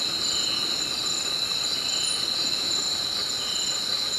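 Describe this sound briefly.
Night insect chorus: a steady high-pitched cricket trill.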